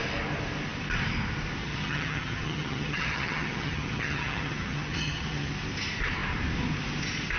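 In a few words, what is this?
forging hammer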